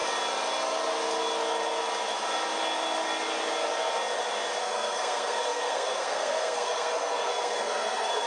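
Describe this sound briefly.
MTH O gauge three-rail model trains running on the track: a steady rolling rumble of wheels and motors on the metal rails.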